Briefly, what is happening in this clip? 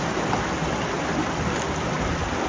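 Creek water rushing over shallow rocky rapids in a steady noise.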